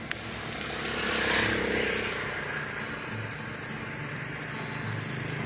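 A motor vehicle's engine running steadily.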